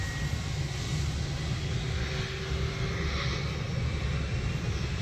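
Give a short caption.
Jet engines of a Jetstar Airbus A320-family airliner at takeoff thrust as it speeds down the runway and rotates: a steady, deep rumble with a broad hiss above it.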